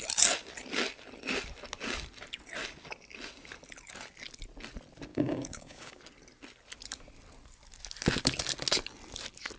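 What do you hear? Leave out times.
Close-miked chewing and crunching of Lay's Classic potato chips, with irregular crisp crackles as each mouthful is bitten and ground down.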